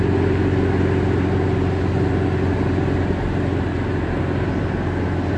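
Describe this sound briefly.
Car driving, heard from inside the cabin: a steady engine and road drone with a low hum.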